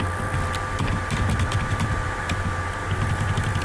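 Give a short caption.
Typing on a computer keyboard.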